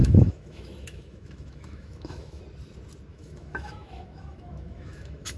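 A short low rumble of handling in the first half-second, then a few sparse metal clicks and taps as a loosened engine stud with a stud puller on it is turned out by hand and lifted off.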